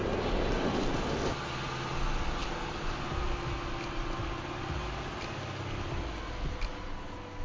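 Mercedes-Benz Unimog off-road truck driving under load. Its diesel engine runs while the tyres crunch over loose gravel for about the first second and a half. After that the engine hum is steadier as the truck climbs a steep slope, and a brief knock comes near the end.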